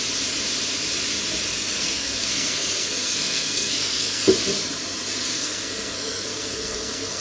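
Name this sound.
hiss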